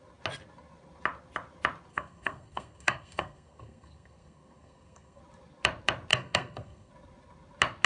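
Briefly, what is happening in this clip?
Chef's knife chopping peeled aloe vera gel on a round wooden chopping board.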